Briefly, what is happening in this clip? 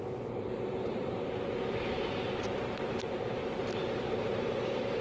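Two HŽ series 2062 diesel locomotives (EMD G26CW, two-stroke V16) hauling a heavy freight train uphill, their engines working hard with a steady drone.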